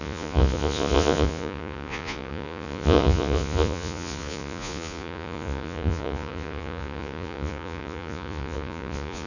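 Paintbrush rubbing and scrubbing, first on a palette in two louder bouts while mixing paint, then quieter, quick repeated strokes as paint is brushed onto a canvas.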